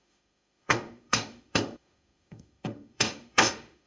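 Seven mallet taps on a wood block held against an aluminium screen-window frame, knocking the top section of the frame off its stamped corner keys. They come in a group of three, a short pause, then four more, the last two the loudest.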